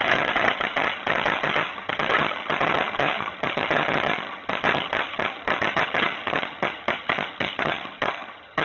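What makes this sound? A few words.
firecracker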